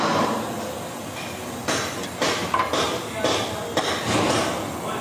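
A string of irregular metal knocks and clanks from a truck axle hub being worked on, over steady workshop noise.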